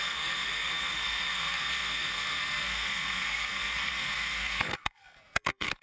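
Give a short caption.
R/C model jet's turbine engine running steadily with a high whine and rushing air, heard from a GoPro mounted on the wing.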